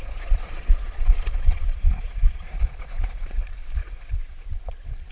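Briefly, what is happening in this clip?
Low, uneven rumble of wind buffeting the microphone.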